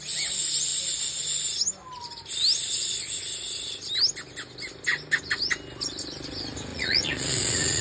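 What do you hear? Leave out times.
Caged female sunbird calling: several bouts of rapid, high, thin chirps run together into short trills, with single sliding chirps between them.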